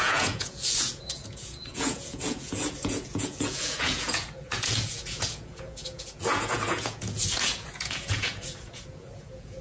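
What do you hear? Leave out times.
Pencil drawing lines on paper along a plastic pattern-drafting ruler.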